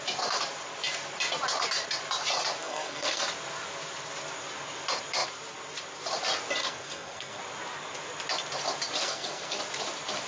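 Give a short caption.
Metal ladle scraping and clanging against a wok during stir-frying over a high gas flame, with food sizzling in the pan. Frequent sharp ladle strikes come over a steady hiss.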